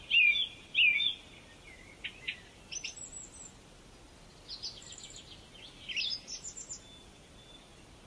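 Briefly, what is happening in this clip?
Songbirds chirping and singing.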